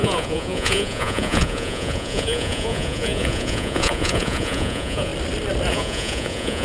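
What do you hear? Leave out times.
Mountain bike ridden fast down a forest singletrack: a steady rumble of knobby tyres rolling over dirt and roots, with sharp knocks and clatters from the bike as it hits bumps.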